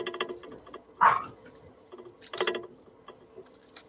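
Metal links and clasp of a vermeil bracelet set with dyed magnesite clicking and rattling as it is handled onto a wrist, in two quick runs of clicks, with a brief louder noise about a second in.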